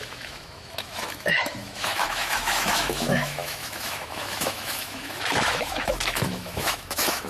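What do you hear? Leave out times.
Irregular knocks, scrapes and thuds of hands-on work: fish being handled and a small water pump and its plastic suction hose being taken apart and moved. The pump's engine is not running.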